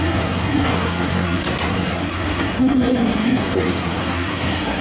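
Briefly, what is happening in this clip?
Sewing machine stitching in two runs.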